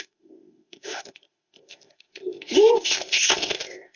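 Paper being handled on a desk: a few soft taps and rustles, then a louder burst of paper rustling in the last second. A short voiced sound comes just before it.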